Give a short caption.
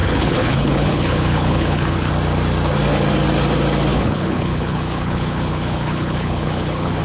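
Ryobi gas pressure washer's 212 cc single-cylinder engine pull-started, catching at once and running steadily, with the hiss of the high-pressure water jet striking a wooden deck. The level swells and drops a few times.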